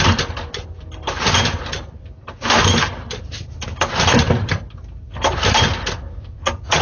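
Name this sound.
small engine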